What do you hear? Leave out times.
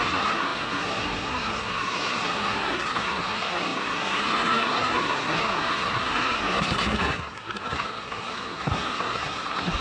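Loud rushing whitewater of a creek in flood: big brown breaking waves and spray crashing around a kayak in a steady roar.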